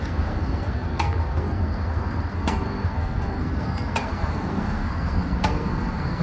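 Rod and reel retrieving a soft-plastic lure: a sharp click about every second and a half over a steady low rumble.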